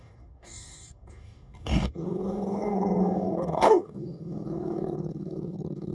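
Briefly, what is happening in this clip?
Pit bull growling low and defensively out of fear.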